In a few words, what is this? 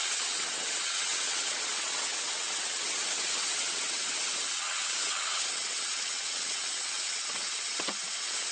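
air blow gun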